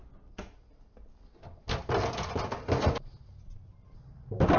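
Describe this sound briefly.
A metal baking sheet being handled.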